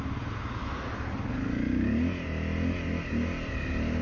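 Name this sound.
motorcycle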